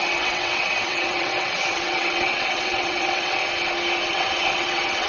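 Steady hiss of liquid nitrogen being transferred through a hose into a telescope camera's cryostat, with cold nitrogen boiling off and venting from it, and a faint low hum beneath.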